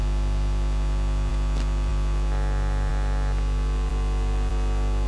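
Steady electrical mains hum: a low, even buzz with a stack of overtones that does not change.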